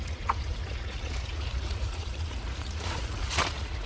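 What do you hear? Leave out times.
Small creek water trickling, a thin stream spilling over a mossy log into a shallow pool, over a low steady rumble.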